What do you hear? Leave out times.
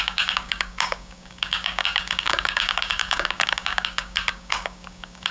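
Typing on a mechanical keyboard with lubed Tecsee Bubble 65 g linear switches, GMK keycaps and an aluminium plate.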